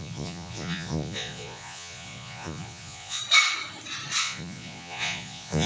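Spatula stirring and scraping chicken and onions frying in a nonstick wok: irregular scrapes with a few sharper knocks against the pan, the loudest about three and a half seconds in.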